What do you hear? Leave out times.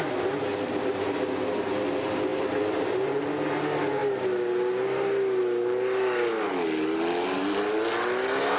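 Formula One engines running in the pit lane: a steady, even idle for the first two-thirds.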